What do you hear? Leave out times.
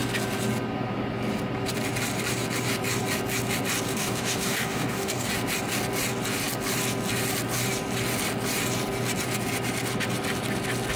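Toothbrush bristles scrubbing a corroded laptop motherboard soaked in foaming bathroom cleaner, a continuous scratchy rubbing made of many short back-and-forth strokes. The scrubbing is lifting corrosion from water damage off the board.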